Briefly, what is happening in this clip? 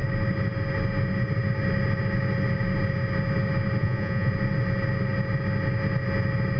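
Helicopter in steady cruise flight heard from inside the cockpit: a constant low rumble of engine and rotor, with several steady whining tones over it that hold the same pitch throughout.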